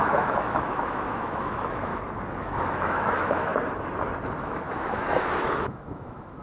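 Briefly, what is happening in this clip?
Wind rushing over the microphone and road noise from a moving bicycle among city traffic.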